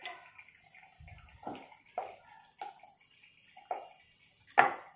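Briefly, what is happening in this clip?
Rolling pin knocking and clattering against a round rolling board as puri dough is rolled out: about a dozen irregular knocks.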